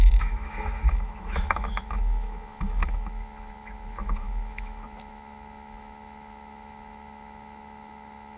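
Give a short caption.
Rumbling and knocks from a hand handling the model floatplane's fuselage right by the onboard camera, over a steady electrical hum.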